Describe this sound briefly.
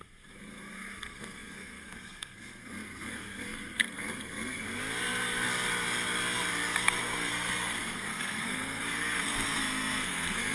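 Can-Am Renegade 800's V-twin engine heard on board while riding.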